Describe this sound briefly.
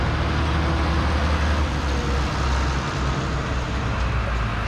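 A line of big diesel farm tractors, JCB Fastracs among them, driving slowly past one after another with their engines running steadily. A thin steady whine sits over the engine rumble, and there is hiss from the tyres on the wet road.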